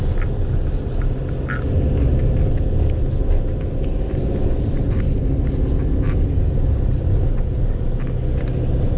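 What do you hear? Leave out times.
Cabin noise of a Fiat van being driven: a steady low rumble of engine and road, with a faint steady hum and a few small clicks.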